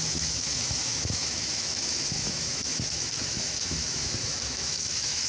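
Oil sizzling steadily under coriander and gram-flour (besan) chila patties shallow-frying in a nonstick pan: an even hiss with a few soft ticks.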